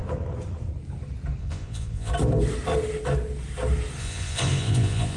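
Steel wood-burning stove's firebox door and latch being worked by hand: metal scraping and clanking with brief ringing, then several sharp metallic clicks in the last second and a half as the door is pushed shut and latched.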